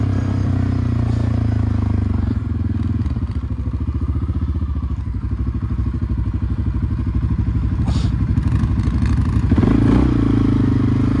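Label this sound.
ATV engine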